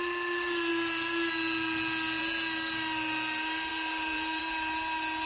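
Dremel 4000 rotary tool running at speed with a half-inch sanding band on a drum mandrel, set in the A576 guide and sanding a 45-degree bevel on the edge of MDF: a steady high-pitched whine.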